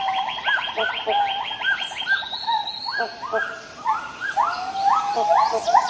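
Several rainforest birds calling over one another: a fast rattling trill for the first two seconds or so, repeated short upward-flicking notes, and longer rising whistles toward the end.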